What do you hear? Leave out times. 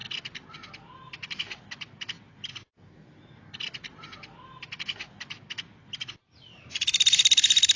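Caladi (small pygmy woodpecker) calling.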